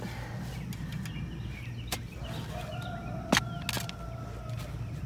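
A rooster crowing faintly: one long held call starting about two and a half seconds in. Over it come a few sharp clicks and knocks from a shovel digging into hard, dry clay soil.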